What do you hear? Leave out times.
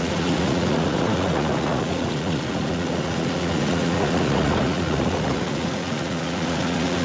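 Yanmar 850 combine harvester's engine and machinery running steadily while it cuts rice, heard close up from the operator's seat.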